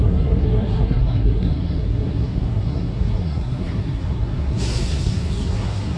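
Steady low outdoor rumble with faint, short chirps now and then. From about four and a half seconds in, a soft high rustle joins.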